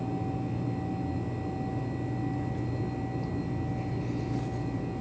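Steady machine hum of a convenience store's air conditioning and coolers, with a few constant tones over a low rumble and a brief faint hiss about four and a half seconds in.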